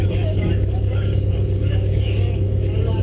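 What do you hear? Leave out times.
Demolition-race car engine idling steadily, heard from inside the gutted cabin.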